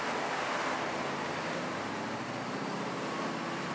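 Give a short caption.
Ford Mustang's engine running under load on a chassis dynamometer, its pitch climbing and dropping several times, over a steady loud rushing noise.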